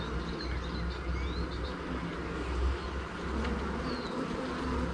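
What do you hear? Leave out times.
Honeybee colony buzzing around an opened hive: a steady, even hum of many bees.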